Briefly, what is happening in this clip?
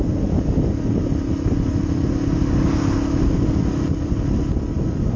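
Motorcycle cruising at road speed, its steady engine hum under heavy wind buffeting on the microphone.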